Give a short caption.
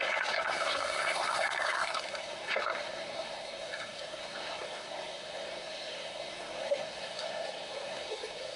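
Water heard from underwater.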